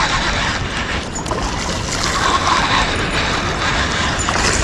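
A small largemouth bass splashing at the water's surface near the end as it is reeled in to the bank, over a steady rushing outdoor background.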